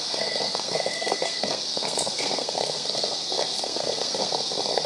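Low-level operating-room background: a steady hiss with a faint crackling underneath, and a thin, steady tone for about a second near the start.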